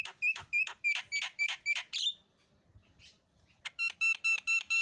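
Javan myna calling in two runs of rapid, sharp repeated notes, about four or five a second, with a pause of a second or so between the runs. The second run starting about three and a half seconds in is more ringing and carries on past the end.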